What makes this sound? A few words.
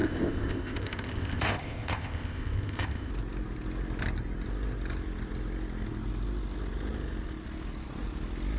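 motorcycle engine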